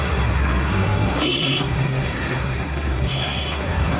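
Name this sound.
tractor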